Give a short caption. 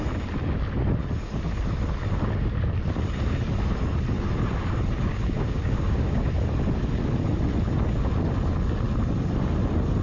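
Steady wind rumble on the microphone of a cyclist's POV camera while riding a mountain bike.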